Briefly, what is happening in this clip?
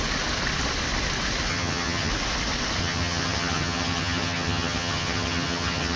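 Rushing water of river rapids and a small waterfall spilling over rocks: a steady, loud rush.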